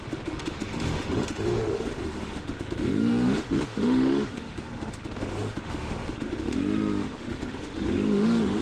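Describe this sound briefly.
Dirt bike engine being ridden hard over rough trail.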